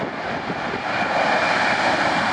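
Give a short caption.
Jet engines of an Airbus A320-214 during its landing roll on the runway.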